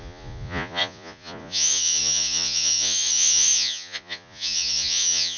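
Electric hand planer cutting timber in two short runs: a high whine that wavers in pitch as the blades bite, winding down with a falling pitch at the end of each run, after a few knocks. It is shaving the end of a square timber rail to fit a mortise.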